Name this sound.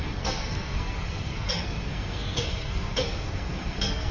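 clicks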